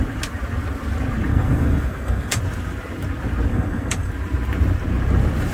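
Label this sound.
boat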